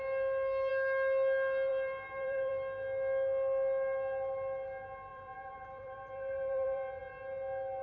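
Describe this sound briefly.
Outdoor tornado warning siren sounding a steady tone for its monthly test, swelling and fading in loudness.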